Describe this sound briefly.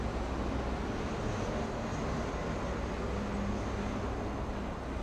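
Steady wind rushing and buffeting over the microphone, a loud low rumble with a hiss above it.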